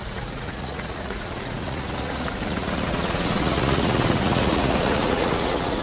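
Large military helicopter flying low overhead, its rotor blades beating in a regular rhythm over the steady engine noise. It grows louder to a peak about three and a half to four and a half seconds in, then fades.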